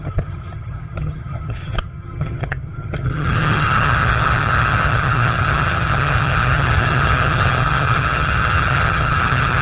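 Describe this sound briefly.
Wind rushing over a camera mounted on the outside of a moving Audi R8, with a steady low road rumble beneath.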